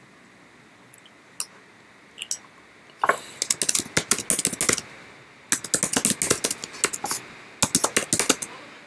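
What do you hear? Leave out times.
Typing on a computer keyboard: quick runs of key clicks in bursts.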